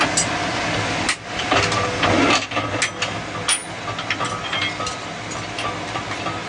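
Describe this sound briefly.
Nail-making machine running in a factory.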